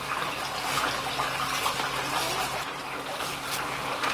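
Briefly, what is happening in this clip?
Large steel pot of water at a rolling boil with dried noodles cooking, bubbling and frothing as they are stirred with metal tongs, with sharp clicks now and then.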